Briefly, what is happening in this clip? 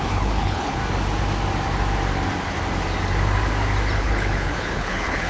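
Steady outdoor background noise.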